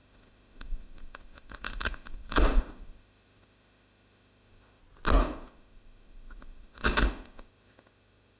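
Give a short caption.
A chisel chopping down into a small block of wood.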